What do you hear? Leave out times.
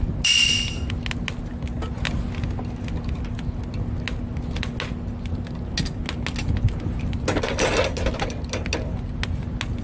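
Firewood burning in a small steel grill, crackling with irregular sharp pops.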